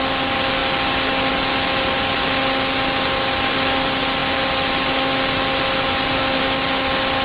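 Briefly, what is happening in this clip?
Steady electrical hum over hiss, typical of the audio track of an analog FPV video link: a low buzz with a few fixed overtones that holds one pitch throughout.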